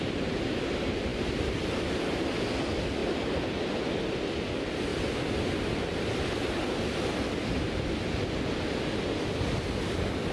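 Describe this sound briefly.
North Sea surf breaking on a sandy beach: a steady wash of waves that swells and ebbs, with some wind on the microphone.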